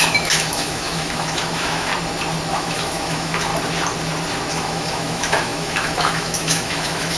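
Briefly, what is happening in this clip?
A dog eating dry kibble from a ceramic bowl: irregular crunching and clinks of kibble against the bowl, over a faint steady low hum.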